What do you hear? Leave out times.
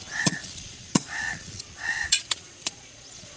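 A large butcher's knife chopping goat meat on a wooden log block: sharp, irregular knocks all through.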